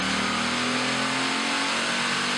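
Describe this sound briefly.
2005 Pontiac GTO's LS2 V8 running under load on a chassis dyno, driving the rollers.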